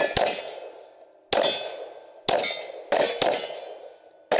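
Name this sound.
pistol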